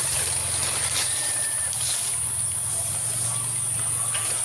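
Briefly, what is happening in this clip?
Outdoor rural ambience: a steady high-pitched hiss and a low rumble.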